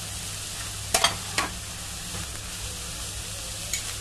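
Spatula stirring shredded chicken and sautéed vegetables in a frying pan, with a steady sizzle and a few sharp scrapes and knocks of the spatula against the pan, the loudest about a second in.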